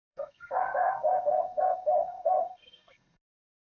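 A faint animal call in the background: a run of about seven short notes of the same pitch, about three a second, that stops after roughly two seconds.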